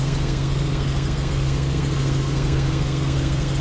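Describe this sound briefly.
Helicopter in flight heard from on board: a loud, steady drone of rotor and engine with a constant low hum, unchanging throughout.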